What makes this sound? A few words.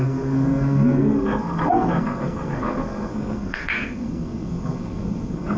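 clicker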